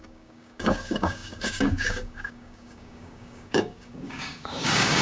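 Hands working the spin-on oil filters off a truck engine: scrapes, clicks and knocks of the filter canisters, with one sharp knock about three seconds in. Near the end a steady rushing hiss starts.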